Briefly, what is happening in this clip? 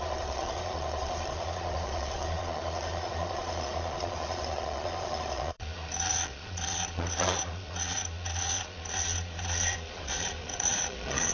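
Belt-driven pillar drill running steadily with a low hum while it drills metal.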